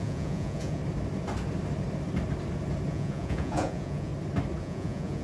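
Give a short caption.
Indesit IDC8T3 condenser tumble dryer running mid-cycle: a steady motor and fan hum as the drum turns, with occasional clicks and a few brief bursts of hiss.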